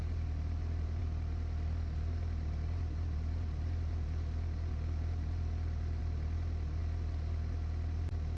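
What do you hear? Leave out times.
Suzuki GSX-S750 inline-four motorcycle engine idling steadily at a standstill.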